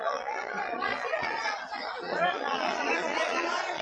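Crowd chatter: many passengers talking over one another at once, a steady babble of voices.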